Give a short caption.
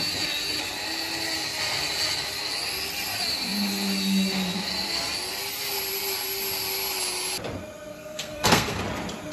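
Electric angle grinder with a hoof-trimming disc cutting into a cow's hoof, its pitch sagging and recovering as the disc bites.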